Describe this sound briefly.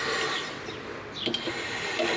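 Irregular clicks and metal knocks of a socket ratchet working a bolt on a Ford Transit's rear brake caliper, with a few faint bird chirps.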